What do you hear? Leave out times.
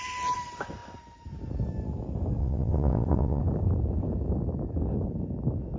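Electric motor and propeller of a 3D-printed RC Beechcraft Starship model whining at full throttle on the hand launch.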